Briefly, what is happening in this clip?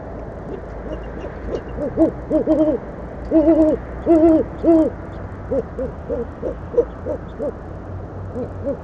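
A pair of great horned owls hooting back and forth: the nesting female and the male calling in turn. There are four bouts of several deep hoots each, over a steady low background hum.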